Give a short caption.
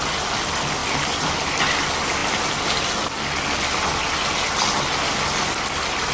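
Blended chili paste (sambal) frying in an oiled pan: a steady sizzle and spatter that sounds much like rain.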